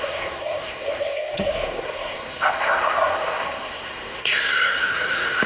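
Wild turkey gobbling, two rattling gobbles about two and a half and four and a half seconds in, the second louder: toms on the roost gobbling at each other. Small birds chirp faintly.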